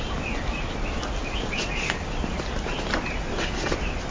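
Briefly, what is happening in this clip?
Small birds chirping now and then in the background, with three sharp knocks of wooden branches being handled and set down.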